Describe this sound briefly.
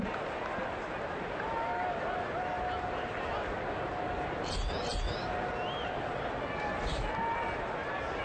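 Ballpark crowd murmur: a steady wash of many distant voices with scattered shouts and calls.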